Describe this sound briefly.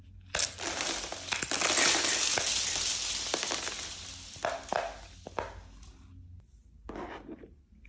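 A pop-it fidget spinner spun by hand.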